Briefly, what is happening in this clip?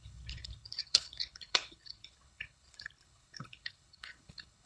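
Cats crunching dry kibble.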